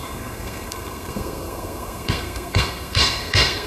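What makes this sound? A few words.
knocking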